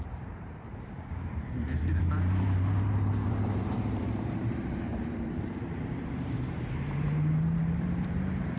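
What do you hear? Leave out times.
Road traffic.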